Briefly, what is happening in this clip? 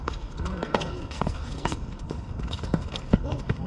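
Tennis balls struck by racquets and bouncing on a hard court during a doubles point.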